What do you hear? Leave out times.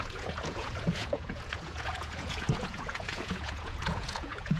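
Lake water lapping against shoreline rocks, with scattered small splashes and knocks, over a low rumble of wind on the microphone.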